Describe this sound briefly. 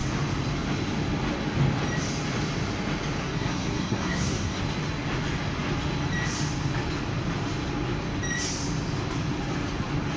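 Automatic double-track packet wrapping machine running: a steady mechanical hum and rattle of the conveyors and drives.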